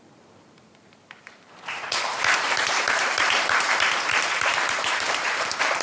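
Audience applauding: a few scattered claps about a second in, then full, steady applause from about two seconds in, with single sharp claps standing out.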